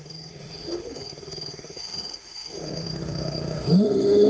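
Male lions growling: a low rumbling growl that fades early on, then builds about halfway through into a louder growl near the end, its pitch sliding up and down.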